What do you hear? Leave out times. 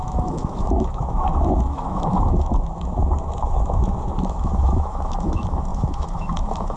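Muffled churning water with frequent splashes and knocks, picked up by a snorkeler's camera in the water. It runs steady and loud, with almost nothing in the higher pitches.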